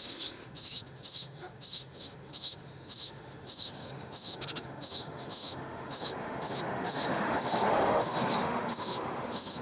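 House sparrow nestlings begging: short high-pitched chirps repeated steadily, about two a second, while they are fed at the nest. A rushing noise swells and fades in the middle.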